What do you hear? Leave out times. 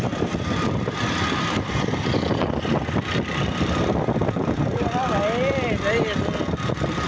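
Steady road traffic passing close by.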